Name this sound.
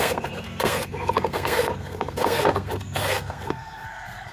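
vegetable slicer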